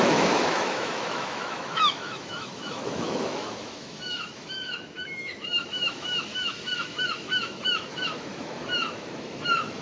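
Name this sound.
waves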